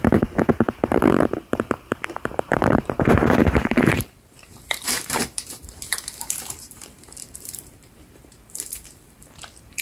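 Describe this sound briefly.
Close-up chewing of a soft Bengali sweet, with wet mouth clicks and smacks.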